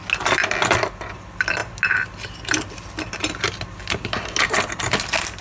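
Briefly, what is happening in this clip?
Irregular clattering and crinkling of small objects being handled on a watchmaker's bench.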